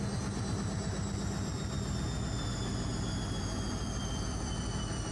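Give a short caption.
Whirlpool front-loading washing machine running a spin.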